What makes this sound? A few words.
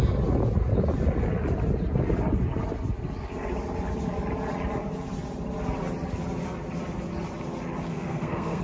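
traffic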